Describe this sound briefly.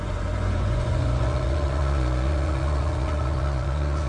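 JCB backhoe loader's diesel engine running.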